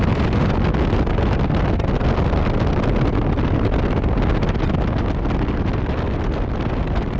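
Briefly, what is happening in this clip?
Steady wind buffeting the microphone, an even low rumbling noise with no change in level.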